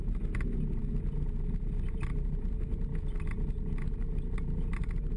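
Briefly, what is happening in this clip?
Snowmobile engine running at a steady cruise along a packed snow trail, with scattered light rattles and clicks over the steady drone.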